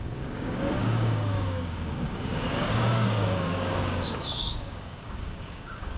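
SUV engine revving hard as the vehicle pushes up a deeply rutted mud road. The revs rise and fall twice.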